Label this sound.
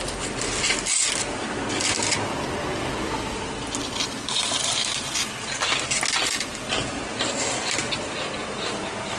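plastic bag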